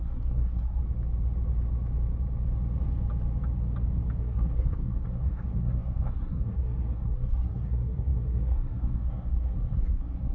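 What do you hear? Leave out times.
Scania S500 truck's engine and tyre noise heard inside the cab at steady motorway cruising speed: a constant deep rumble with a faint steady hum on top.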